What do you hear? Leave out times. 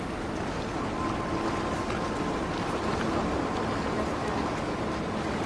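Steady outdoor noise of wind and water, with faint held tones underneath.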